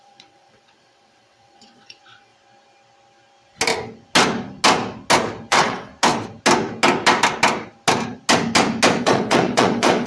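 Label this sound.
hammer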